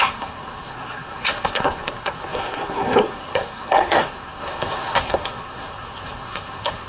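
Ratchet wrench clicking in quick runs as it backs out an oil-pan drain plug, then scattered sharp metal clicks and knocks as the plug and tools are handled, the loudest about three and a half seconds in.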